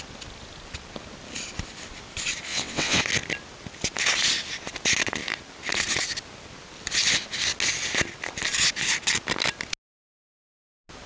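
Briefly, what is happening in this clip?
Domestic cat chewing small pieces of raw meat close to the microphone.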